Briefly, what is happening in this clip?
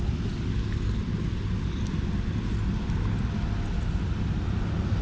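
Steady low outdoor rumble.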